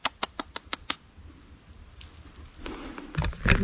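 Camera handling noise: a quick run of about seven sharp clicks in the first second, then rustling and a low bump near the end as the camera is turned around.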